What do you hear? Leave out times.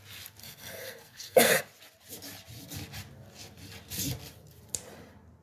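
Hand rubbing and scraping a whole giant gourami in a stainless steel sink. A few short, loud rasping strokes come through.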